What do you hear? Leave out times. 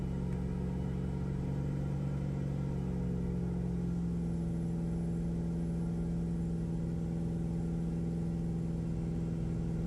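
Supercharged Ram R/T pickup's Hemi V8 accelerating, heard from inside the cab.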